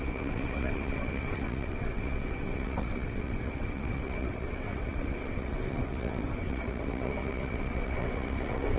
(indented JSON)
{
  "title": "Taipei, Taiwan - Take the MRT",
  "date": "2012-12-05 20:56:00",
  "latitude": "25.08",
  "longitude": "121.52",
  "altitude": "13",
  "timezone": "Asia/Taipei"
}